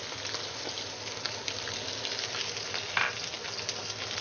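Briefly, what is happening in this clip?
Whole red snapper frying in hot oil in a wok: a steady sizzle dotted with small crackles and pops.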